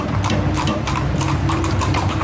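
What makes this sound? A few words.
horse hooves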